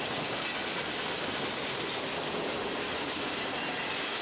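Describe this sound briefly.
Norfolk Southern coal train's hopper cars passing at speed: a steady, unbroken rumble and rattle of steel wheels on the rails and clatter over the rail joints.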